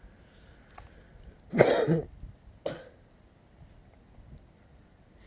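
A person coughs twice: a loud cough just under one and a half seconds in and a shorter one about a second later.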